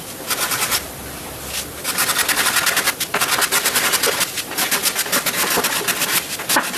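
Steel card scraper worked by hand over a cherry tabletop, cleaning off dried glue, in quick runs of short scraping strokes with brief pauses between them. There is one short, louder scrape near the end.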